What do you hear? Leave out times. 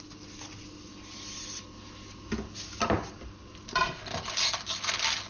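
Fresh spinach leaves rustling and crinkling as they are gathered and folded on a bamboo cutting board, after a few knocks of the board and knife being set down.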